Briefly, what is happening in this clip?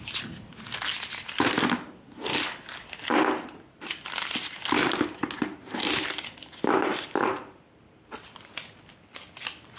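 A handful of plastic felt-tip sketch pens shuffled and rattled together in the hands, in a string of irregular clattering bursts.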